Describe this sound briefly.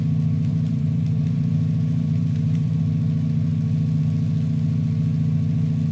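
Simulated diesel locomotive engine sound from a SoundTraxx SurroundTraxx system, played through computer speakers with a subwoofer, running steadily.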